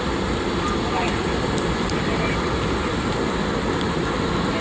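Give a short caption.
Boat engine running at idle: a steady, even low rumble.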